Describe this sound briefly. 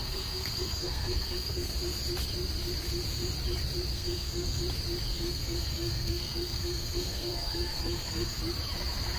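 Steady, high-pitched drone of crickets and other insects, with faint calls of red junglefowl now and then.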